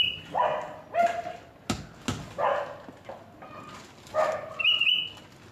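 Hammer knocking on a mango tree trunk while fastening an orchid to it: a few sharp knocks spaced a second or two apart. Mixed in are short high-pitched yelps from an animal, loudest just after the start and again about four and a half seconds in.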